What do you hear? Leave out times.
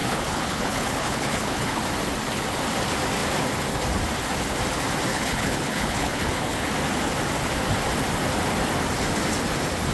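Heavy rain pouring down on a flooded street: a loud, steady, dense hiss.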